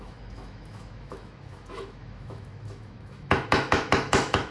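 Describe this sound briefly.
A knife chopping raw salmon and sea bream into small dice on a plastic cutting board.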